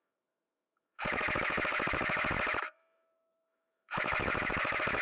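Two bursts of full-auto fire from an airsoft rifle, each a rapid rattle of shots about a second and a half long, about a second and a half apart.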